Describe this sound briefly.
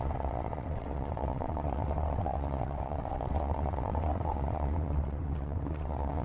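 Wind rushing over the microphone of a moving motorcycle, with engine and tyre noise on a dirt road beneath it.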